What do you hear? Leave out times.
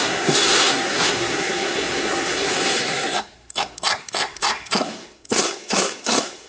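A power drill working into a maple countertop. It begins with a steady high whine.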